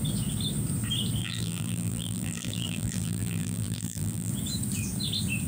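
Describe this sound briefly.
Small birds chirping over and over in short, scattered calls, with a few faint sharp clicks now and then as cats chew fish bones. A steady high hiss runs beneath.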